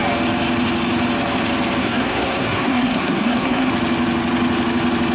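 Tractor engine and PTO-driven FAE CH-45 tillage rotor churning through sandy soil. A steady machine drone with a constant hum, even in level throughout.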